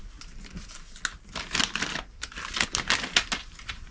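Crinkling and rustling of packaging being handled, made of many quick irregular crackles and small clicks that come thickest in the second half.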